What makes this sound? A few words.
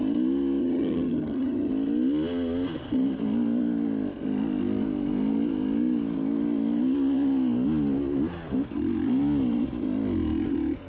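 dirt bike engine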